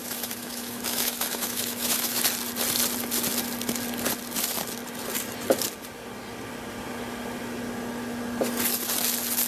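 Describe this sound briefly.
Thin plastic cling film crinkling and rustling as hands handle and fold it, irregular and on and off.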